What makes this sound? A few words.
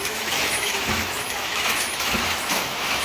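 weaving loom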